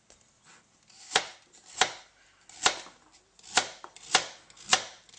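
Kitchen knife chopping carrots on a cutting board: about seven slow, evenly paced chops, starting about a second in.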